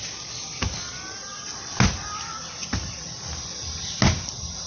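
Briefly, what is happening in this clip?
Hand rammer with a bamboo handle pounding the soil of a foundation trench to compact it.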